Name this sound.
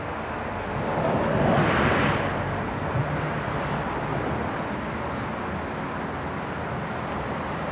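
jet engine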